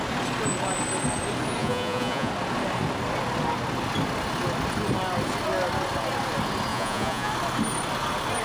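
Fire trucks' diesel engines running steadily as the trucks pass close by, with people talking over them.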